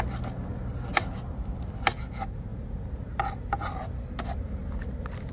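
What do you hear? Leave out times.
Kitchen knife chopping carrots on a plastic cutting board.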